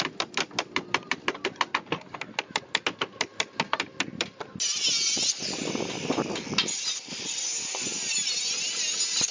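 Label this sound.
hammer, angle grinder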